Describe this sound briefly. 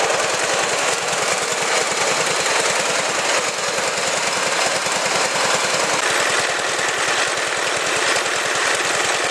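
1935 International LB single-cylinder engine running steadily, with a rapid, even knocking beat.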